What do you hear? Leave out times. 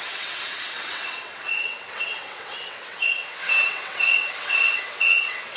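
Covered grain hopper cars rolling past on a curve, their wheels squealing.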